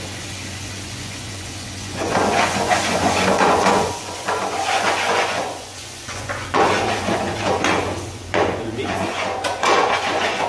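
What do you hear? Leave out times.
Spaghetti in arrabbiata sauce being tossed and stirred in a metal frying pan on a gas burner: a metal utensil scrapes and knocks against the pan in repeated bursts, with the sauce sizzling, over a steady low hum.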